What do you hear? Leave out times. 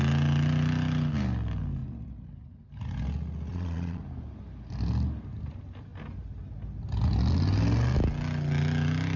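Lifted pickup truck's engine revving hard in about five long bursts, each climbing and falling in pitch, as its oversized mud tyres churn through deep mud and water and claw up a creek bank.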